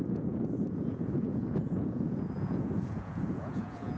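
Wind buffeting the camera microphone: a loud, steady, low rumble.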